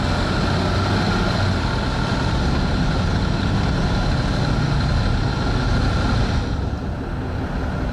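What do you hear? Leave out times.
A Jeep's engine running at low trail speed as it crawls over slickrock, a steady low rumble with road and body noise.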